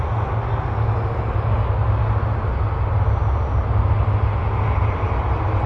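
Steady outdoor background noise: a low rumble with a hiss over it and no distinct events.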